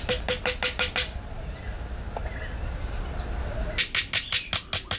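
Quick, sharp knocks of a hatchet striking a wooden stake, about five blows a second, each with a short ringing tone. The blows stop a little after a second in and start again about four seconds in.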